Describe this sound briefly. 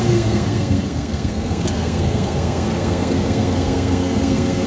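Suzuki Carry's engine heard from inside the cab while driving.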